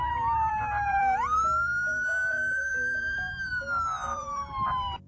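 Police car siren wailing. The pitch dips, jumps up, climbs slowly, then falls away over a low rumble, and the siren cuts off about five seconds in.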